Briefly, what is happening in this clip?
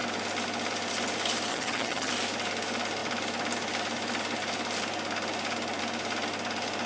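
Cine film projector running, a steady mechanical clatter with a constant hum.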